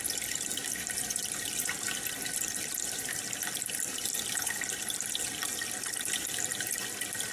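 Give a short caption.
Aquarium aeration: a steady stream of air bubbles rising and breaking at the water surface, making a continuous bubbling, trickling sound with many small crackling pops.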